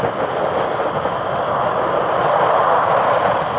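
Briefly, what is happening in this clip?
Loud, steady jet noise from a Boeing F-15QA Eagle's twin GE F110 turbofan engines as the fighter climbs out under power after a touch-and-go.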